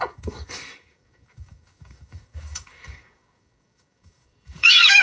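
Red fox and puppy play-fighting: faint scuffling and paw thumps, then near the end a short, loud, high-pitched cry that falls in pitch.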